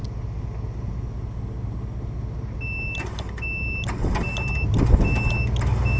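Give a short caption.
Pickup truck engine idling.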